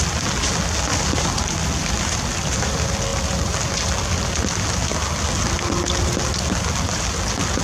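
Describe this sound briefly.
Light rain: a steady soft hiss with drops tapping close by at irregular moments.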